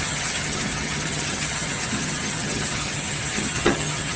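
Thick spiced masala gravy sizzling and bubbling steadily in a black karahi as pieces of fried fish are laid into it, with one light knock near the end.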